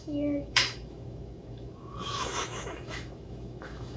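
Mostly quiet room: a short hummed vocal note near the start, then a single light click as small glasses of soda are handled, followed by faint low room noise.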